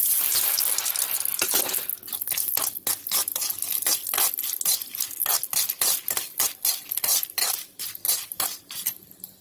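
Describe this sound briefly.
A wooden spoon knocks and scrapes as it stirs thick spinach dal in a pot.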